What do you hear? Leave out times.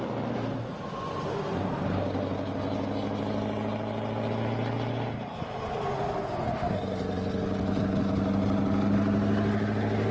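Scania V8 truck engine on open, straight exhaust pipes, pulling hard as the truck accelerates. Its pitch climbs and falls back with each gear change.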